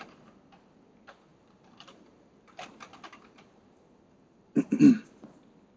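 Computer keyboard typing in short bursts of keystrokes, with a louder thump about four and a half seconds in.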